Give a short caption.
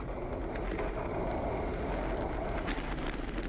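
Wind buffeting the microphone of a camera riding low along a road, with steady road rumble and scattered clicks and knocks from surface bumps.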